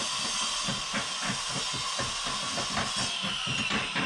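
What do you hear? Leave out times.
Compact corded circular saw cutting across a softwood batten.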